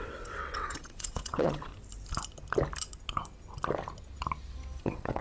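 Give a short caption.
Crunching and chewing sounds: a dense, irregular run of crunches and clicks.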